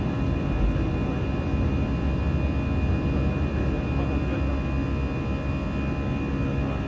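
Airliner's jet engines running at climb power after takeoff, heard from inside the passenger cabin: a steady, loud rumble with a constant high whine over it.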